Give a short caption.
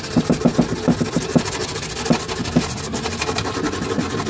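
Sandpaper rubbed by hand over a wooden stool frame in quiet, repeated strokes.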